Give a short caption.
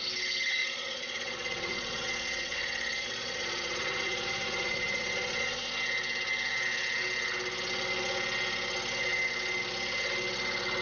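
Scroll saw cutting small blocks of hard maple, a steady buzzing saw noise.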